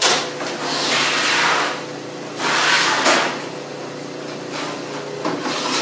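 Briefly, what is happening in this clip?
Hands working metal parts in a steel computer case's drive bay as the hard drive's mounting screws are taken out.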